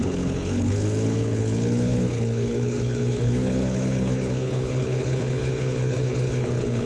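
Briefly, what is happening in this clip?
Quad bike (ATV) engine running while riding, its pitch varying with the throttle.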